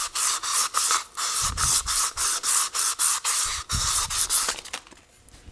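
800-grit wet/dry sandpaper rubbed quickly back and forth around the steel synchronizer cone of a Muncie 4-speed transmission gear, a rapid rasping rhythm of three to four strokes a second, scuffing the cone clean. The sanding stops about four and a half seconds in.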